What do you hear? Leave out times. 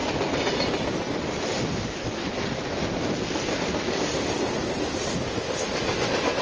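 Freight cars rolling past close by: a steady clattering rumble of steel wheels on the rails, with brief high squeaks now and then.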